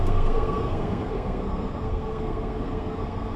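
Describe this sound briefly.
Mercedes-Benz Citaro C2 G articulated bus on the move, its engine and automatic gearbox running under a steady road rumble.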